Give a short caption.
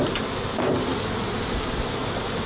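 Swarm of honeybees buzzing in a steady hum as they are shaken out of a wooden package box into an open hive.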